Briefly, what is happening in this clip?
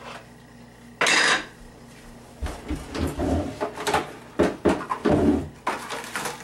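Kitchenware being handled.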